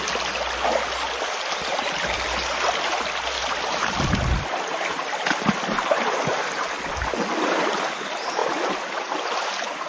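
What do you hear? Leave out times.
Shallow stream running over logs and stones, a steady rush of water.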